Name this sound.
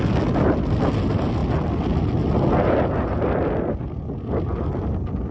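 wind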